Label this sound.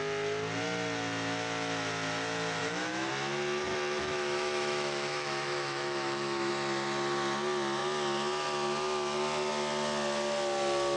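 truck engine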